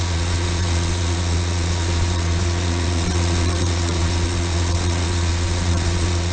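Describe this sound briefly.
Motor and propeller of an FPV model aircraft heard through its onboard camera: a steady low drone with fainter whining tones at constant throttle.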